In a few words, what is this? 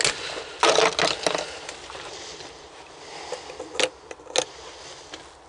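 shotgun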